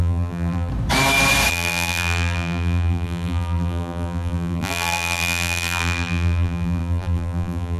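Cordless power driver with a T20 Torx bit running twice, about a second each time, with a steady whine: backing out the Torx screws that hold the under tray and fender liner.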